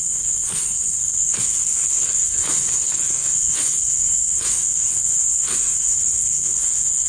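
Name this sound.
slashing blade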